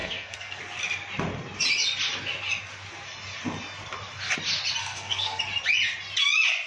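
A flock of small parrots chirping and squawking continuously. A few dull knocks come through near the start and again around one and a half and four and a half seconds in.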